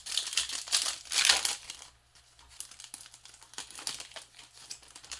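A plastic trading-card pack wrapper crinkling as it is torn open, loudest in the first two seconds, then lighter rustling and clicks.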